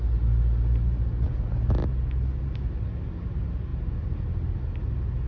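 Steady low background rumble with a few faint clicks, one a little stronger about one and a half seconds in.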